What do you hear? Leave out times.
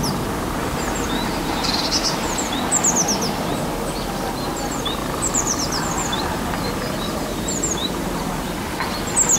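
Small songbirds calling.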